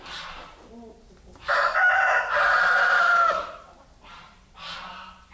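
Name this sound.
rooster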